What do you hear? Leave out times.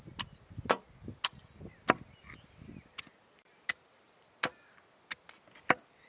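Cleavers chopping raw chicken on wooden chopping blocks: a run of sharp, irregular chops, some coming in quick pairs.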